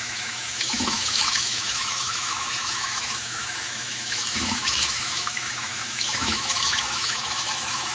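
Bathroom sink tap running steadily into the basin while hands scoop water onto the face to rinse off cleanser, with a few short splashes.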